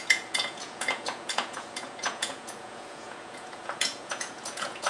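Plastic pump dispenser on a small oil bottle pressed over and over, clicking about four times a second, with a pause about halfway through before the clicking starts again. The pump is giving little oil.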